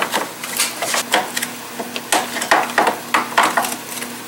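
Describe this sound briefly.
Clicks and light metallic clatter of a hand tool undoing screws on a car's air intake.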